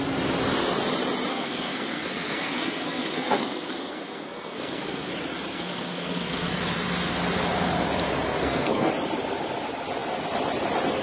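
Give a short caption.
Victory Sweepers Mark III sweeper running with steady, loud machinery noise, heard from beside the machine.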